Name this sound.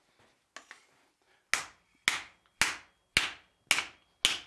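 hammer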